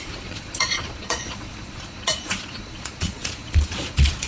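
Metal spoon and fork clinking and scraping on ceramic plates and bowls during a meal, a few sharp clicks spread apart. Several dull low thuds come near the end, the loudest just at the close.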